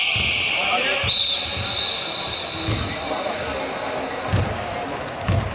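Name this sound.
buzzer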